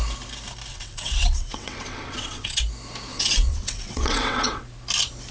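Carving knife whittling a block of beaver wood: about six short, irregular slicing cuts as the blade shaves off chips.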